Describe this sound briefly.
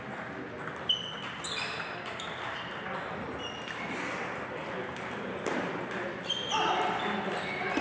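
Table tennis ball being hit back and forth, with many short sharp pings off the paddles and table, and voices talking in the background.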